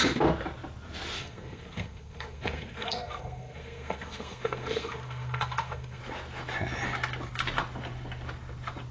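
Small clicks and rustles of hands working wires and crimp connectors, with one loud clatter about half a second in, over a steady low hum.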